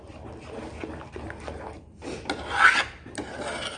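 Metal spoon stirring and scraping thick kheer in a metal pan, loudest about three seconds in.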